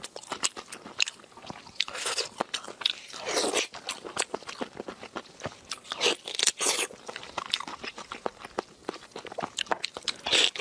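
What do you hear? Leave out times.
Close-miked eating sounds: a person tearing and chewing braised lamb ribs, with wet smacking and crunchy bites at irregular intervals.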